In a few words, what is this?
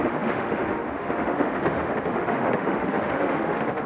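wind noise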